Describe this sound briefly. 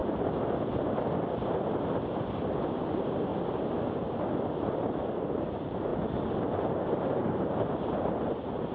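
Wind buffeting the microphone of a camera on a moving bicycle: a steady rush of noise that dips briefly a few times.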